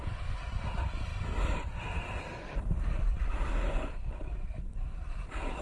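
Snowboard edges scraping and skittering over hard, icy snow, a continuous rough hiss, with wind rumbling on the camera's microphone.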